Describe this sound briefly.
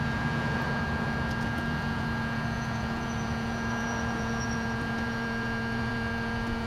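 A 1500-watt heat gun running on high: a steady fan-motor hum with the rush of blown air.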